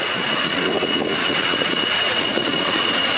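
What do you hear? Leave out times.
Airbus A320-214's two CFM56-5B turbofan engines at takeoff thrust during the takeoff roll: a loud steady rush of jet noise with a high fan whine that slowly falls in pitch as the airliner passes by.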